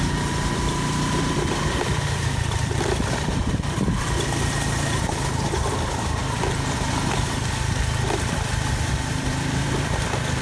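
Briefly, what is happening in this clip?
Motorcycle engine running steadily while riding along a gravel forest track: a constant low rumble with a faint steady whine above it.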